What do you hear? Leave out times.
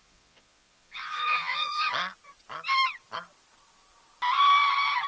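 White domestic geese honking.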